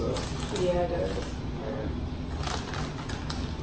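Crinkling of a chip bag as it is handled and chips are pulled out, with scattered sharp crackles.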